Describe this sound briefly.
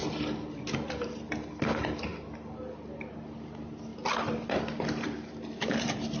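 Cardboard packaging being handled.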